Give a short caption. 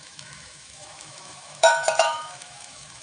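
Egg omelette frying in oil in a pan with a low sizzle, while a spoon and spatula press and scrape it against the pan in several short bursts.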